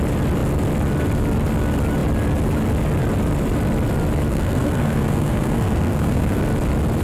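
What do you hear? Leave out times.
Hero XPulse 200's single-cylinder engine running loud and steady at cruising speed through a very loud exhaust, with the engine note holding an even pitch. Wind rushes over the microphone.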